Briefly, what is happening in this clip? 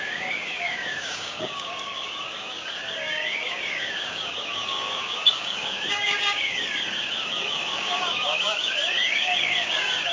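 Emergency vehicle sirens.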